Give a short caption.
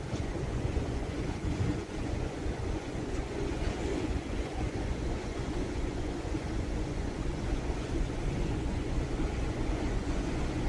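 Steady low drone of the ferry MV Blue Puttees under way, mixed with wind buffeting the microphone.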